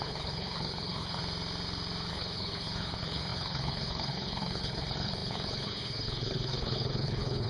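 Engine of a Ditch Witch SK300 mini skid steer running steadily as the machine drives along, getting a little louder near the end.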